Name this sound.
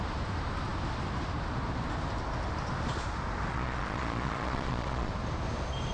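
outdoor ambience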